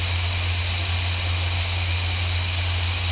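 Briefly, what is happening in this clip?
Steady low drone of a light propeller airplane's engine in flight, with rushing air over the camera mounted outside under the wing.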